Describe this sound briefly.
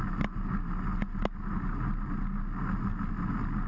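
Steady rushing noise of a mountain bike being ridden in heavy rain, picked up by a camera mounted on the bike: wind on the microphone over a low, even rumble.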